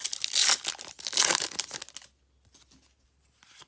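Foil wrapper of a Topps WWE SummerSlam trading card pack being torn open and crinkled, loud for about the first two seconds with two peaks. After that there are only faint rustles of the cards being handled.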